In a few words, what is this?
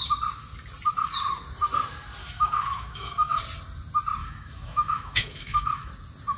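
bird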